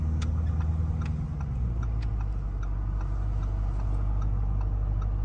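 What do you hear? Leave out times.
The 4.0-litre twin-turbo V8 of a Lamborghini Urus Performante with its Akrapovič exhaust, heard from inside the cabin.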